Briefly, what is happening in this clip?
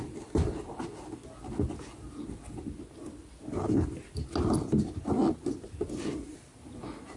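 A new panel engine air filter being set into its plastic airbox and pressed down by hand: a few soft knocks and scrapes of the filter's frame against the housing.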